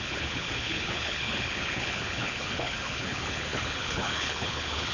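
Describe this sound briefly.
Double-headed steam locomotives Southern Railway 630 (a 2-8-0) and 4501 (a 2-8-2) pass under power with a dense rush of exhaust and steam hiss.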